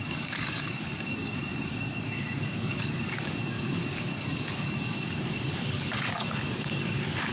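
Outdoor background: a steady high-pitched whine at two pitches over a low rumble, with a few short rustles or clicks scattered through, more of them near the end.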